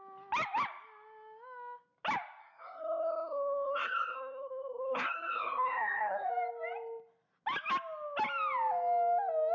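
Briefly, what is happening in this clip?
An American Eskimo dog howling together with a woman who howls along, in about six loud phrases with short breaks between them. Two voices sound at once: a long held note that slowly sinks, and a higher howl that wavers and swoops up and down above it.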